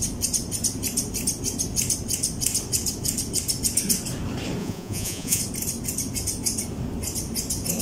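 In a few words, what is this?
scissors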